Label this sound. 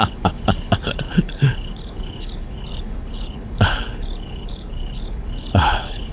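cricket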